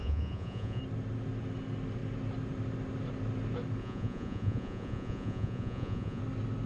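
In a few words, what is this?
tractor engine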